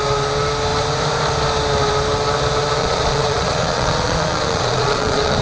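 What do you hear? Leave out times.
Motor and propeller of a small drone, recorded by its own onboard camera: a steady high whine that shifts a little in pitch now and then, with wind and airflow noise underneath.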